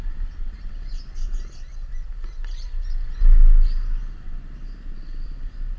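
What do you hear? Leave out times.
Motor scooter ride at low speed.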